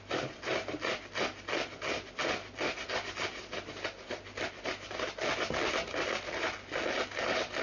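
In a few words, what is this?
sponge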